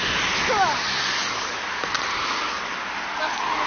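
Steady noise of road traffic and roadworks from a nearby road, with a brief sharp click about two seconds in.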